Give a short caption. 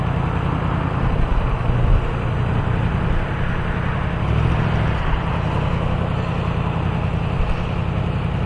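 Wind rushing over the microphone and road noise from a motorcycle riding through town, with its engine running underneath.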